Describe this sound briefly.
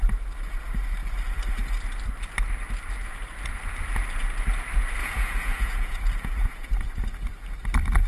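Downhill mountain bike riding fast down a dirt and gravel trail: tyres rolling over loose ground, wind rumbling on the GoPro's microphone, and frequent sharp rattles and knocks from the bike over bumps.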